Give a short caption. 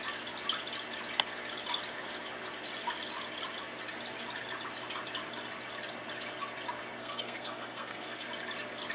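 Aquarium water trickling and bubbling steadily over a low hum.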